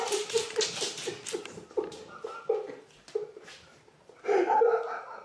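A man laughing in short, quick bursts that fade away, then breaking into a louder laugh about four and a half seconds in.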